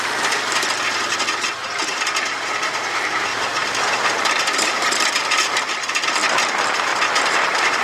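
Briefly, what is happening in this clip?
An ATV riding over a rough gravel and mud trail, heard through a camera mounted on the quad: a steady, dense rattling clatter of the mount and machine over the bumps, with the engine running underneath.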